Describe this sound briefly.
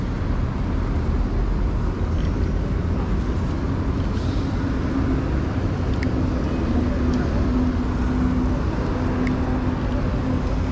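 Road traffic on a city street.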